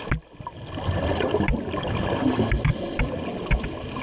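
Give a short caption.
Scuba diver breathing through a regulator underwater.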